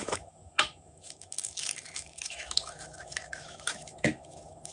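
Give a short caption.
Blue slime being worked out of its plastic tub and squeezed between the hands.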